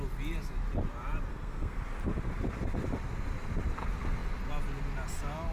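Road and engine noise heard from inside a moving car: a steady low rumble, with a few short low knocks about a half to three and a half seconds in.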